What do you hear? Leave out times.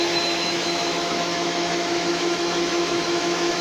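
Woodworking planer running steadily with a high whine, planing small tulipwood strips.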